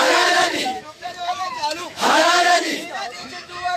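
A crowd of men chanting in unison, with loud shouted calls about two seconds apart and quieter voices between them.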